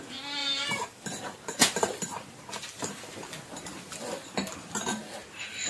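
Metal spoons clinking and scraping against ceramic bowls during a meal, in scattered sharp clinks, the loudest a little over one and a half seconds in. A short high wavering cry sounds about half a second in.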